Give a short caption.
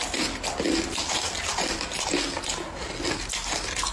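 Packed, snow-like ice crunching and crackling close up in a dense, irregular run of crisp crackles, with heavier crunches now and then.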